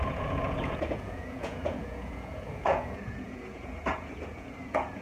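3D printer's stepper motors whining faintly, the pitch gliding slowly up and down as the print head moves. Four sharp knocks about a second apart sound over it.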